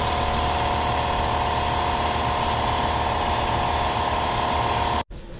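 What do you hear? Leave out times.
A steady mechanical drone from a running machine.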